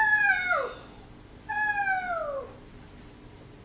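Two long, high-pitched cries, each falling steadily in pitch over about a second: the first trails off about a second in, and the second comes shortly after.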